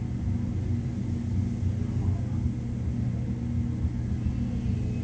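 Steady low hum of machinery, even and unchanging, with a constant low drone.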